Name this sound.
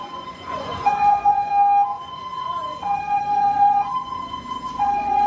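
ambulance siren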